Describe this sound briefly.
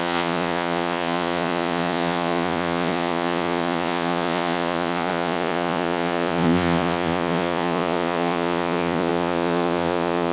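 Rough sea surf breaking on a rocky coast.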